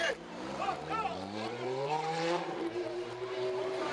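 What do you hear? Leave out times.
A vehicle engine on the street revs up.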